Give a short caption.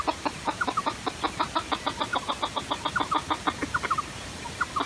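Junglefowl clucking.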